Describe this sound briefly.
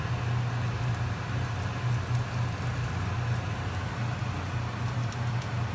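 Steady low hum under the faint sizzle of butter melting in a nonstick frying pan.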